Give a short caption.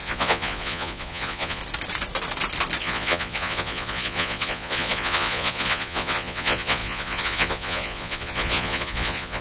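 Hailstorm: hailstones pelting down on the ground and nearby surfaces, a loud, dense, unbroken clatter of small hits.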